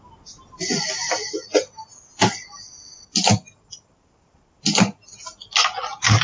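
Scattered clicks and knocks at a desk, with a short rustle about half a second in and the loudest knocks near the end.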